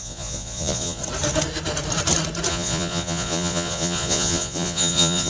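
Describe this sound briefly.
Battery-powered Choken-Bako dog coin bank's small motor and plastic gears whirring as the mechanical dog bows its head into its bowl to eat a coin.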